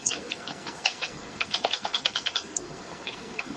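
Typing on a computer keyboard: an irregular run of quick, light key clicks, quiet next to the speech around it.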